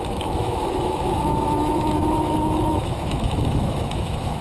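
Wind rushing over the microphone with tyre rumble from riding along a paved trail. A steady tone rises above it for about a second and a half midway.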